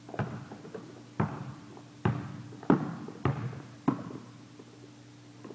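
Basketball dribbled on a gym floor: about six bounces, each echoing in the hall, then the bouncing stops about four seconds in. A faint steady hum lies underneath.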